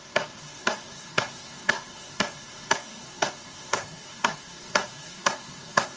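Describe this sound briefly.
Water dripping from a leaking kitchen tap.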